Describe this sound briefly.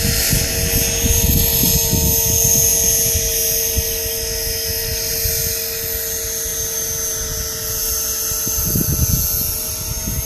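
Blade 450 3D electric RC helicopter in flight.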